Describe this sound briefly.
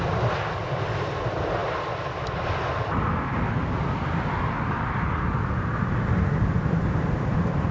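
Boeing 777 jet airliners landing: a steady, loud rush of jet-engine noise during the runway rollout.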